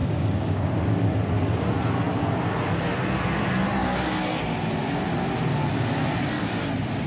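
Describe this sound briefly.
A field of dirt-track race cars running hard around the oval, their engines making a loud, continuous noise.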